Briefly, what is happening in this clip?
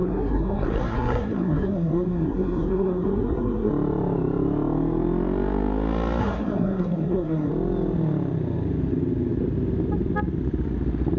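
CFMoto 400NK parallel-twin engine through an SC-Project aftermarket exhaust, accelerating up through the gears.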